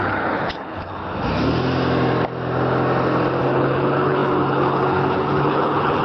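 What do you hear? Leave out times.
Street traffic: cars passing with a steady rush of tyre and engine noise.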